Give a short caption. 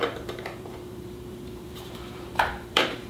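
Light clicks and taps of a small spice jar and its plastic cap being handled while measuring.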